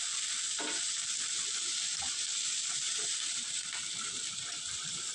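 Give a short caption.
Hot olive oil sizzling steadily in the pan as grilled chicken pieces are lifted out, with a few light clicks of metal tongs.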